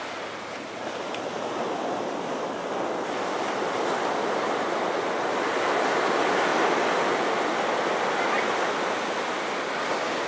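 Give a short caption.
Small ocean waves breaking and washing over the shallows: a steady surf hiss that swells and eases as each wave comes in.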